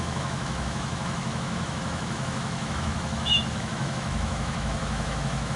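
A motor running steadily, a low drone with a fast, even throb. Two short high chirps come about three and a half seconds in and near the end.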